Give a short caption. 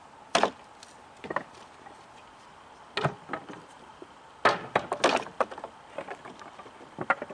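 The blade of a cKc Voyager chopping knife striking into a 2x4 board in light, wrist-driven chops.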